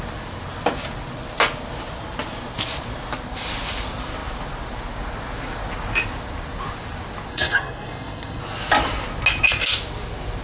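Small metal parts and tools being handled: scattered light clicks, then sharp metallic clinks that ring briefly, the loudest a pair about three-quarters of the way in and three in quick succession near the end.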